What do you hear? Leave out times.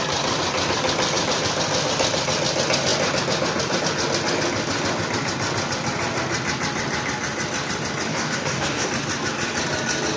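A small engine running steadily, with a fast, even knocking beat.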